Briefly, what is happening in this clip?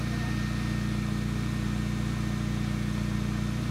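Sino Star S9 touchless car wash machine running: a steady low machine hum, with a high hiss that swells a few times.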